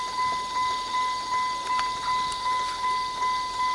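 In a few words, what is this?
vehicle chime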